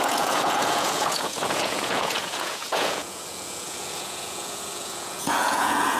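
Lump charcoal poured from a bag into a steel yakitori grill's firebox, the chunks clattering and rattling for about three seconds and ending in a sharp knock. Near the end a lighter's flame hisses for about a second and a half as the fire is lit.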